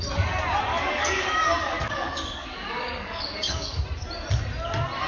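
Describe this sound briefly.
Gym sound during a volleyball match: players and spectators talking and calling out, with the sharp smacks of the volleyball being hit and bouncing, echoing in a large gymnasium.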